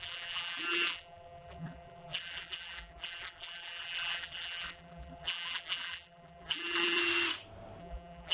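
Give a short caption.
A Makita 14.4 V cordless drill/driver run with no load in about ten short trigger pulls.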